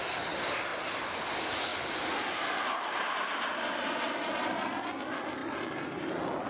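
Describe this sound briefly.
F-15 fighter jet passing low with its landing gear down, its engines loud throughout.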